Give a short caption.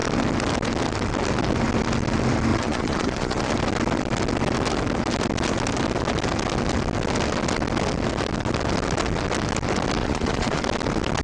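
Cruiser motorcycle riding at a steady highway speed of about 55 mph, wind rushing over the microphone with the engine's steady low drone underneath.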